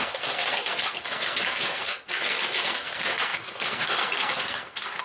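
Brown kraft paper bag crinkling and rustling as it is opened and its contents handled: a dense, continuous run of quick papery crackles.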